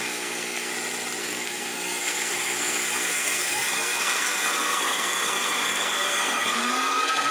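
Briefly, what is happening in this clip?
Vitamix blender motor running, grinding granulated sucanat (whole cane sugar) into powdered sugar.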